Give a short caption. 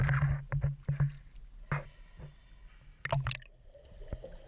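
Seawater sloshing and gurgling around an action camera at the surface, part of the time underwater.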